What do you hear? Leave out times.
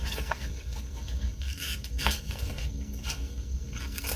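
Paper stickers being peeled from a sticker sheet and handled.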